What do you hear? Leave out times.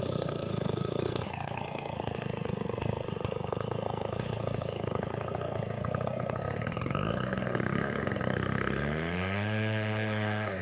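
Stihl 070 two-stroke chainsaw running continuously as it cuts into the base of a gmelina tree trunk.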